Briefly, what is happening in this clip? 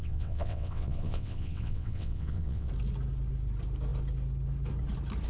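Off-road 4x4's engine running with a steady low drone while crawling over a rough forest track, heard from inside the cabin, with knocks and rattles over the bumps.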